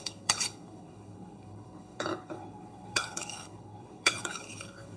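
Metal spoon clinking and scraping against bowls as chopped boiled egg is scraped into and mixed through moistened corn couscous in a glass bowl: two sharp taps at the start, then three clusters of clinks and scrapes about two, three and four seconds in.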